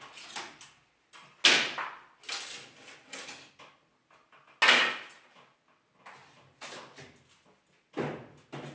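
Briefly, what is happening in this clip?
Demolition of a wooden ceiling.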